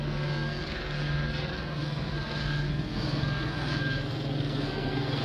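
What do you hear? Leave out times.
Helicopter passing overhead: a steady drone of rotor and engine whose sound slowly shifts as it moves across the sky.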